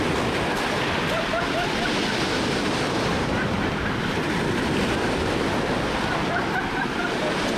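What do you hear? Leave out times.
Small sea waves washing steadily onto a pebble and gravel shore, with some wind on the microphone.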